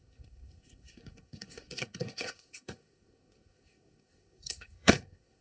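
Jute cord rustling and crackling as it is pressed and rubbed onto a hot-glued paper mache egg with silicone fingertip protectors. Then two sharp clicks come about four and a half seconds in, the second the loudest.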